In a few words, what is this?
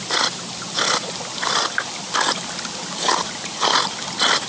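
footsteps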